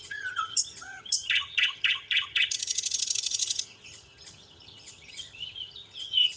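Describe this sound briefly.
Songbird singing.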